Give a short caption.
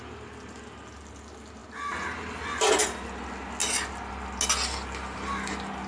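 A steel spoon stirring a thick gram-flour and potato curry in a metal pan, clinking against the pan now and then.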